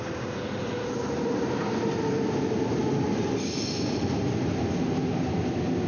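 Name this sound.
train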